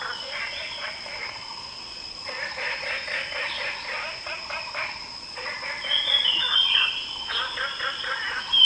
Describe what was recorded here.
Frog sounds, In the woods, Faced with ecological pool, Zoom H2n MS+XY